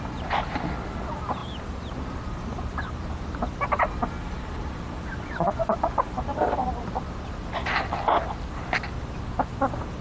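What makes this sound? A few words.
chicken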